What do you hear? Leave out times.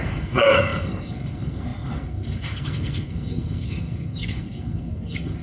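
Mud crabs stir-frying in curry paste in a wok: steady sizzling with irregular clinks and scrapes of the metal spatula against the wok and the crab shells.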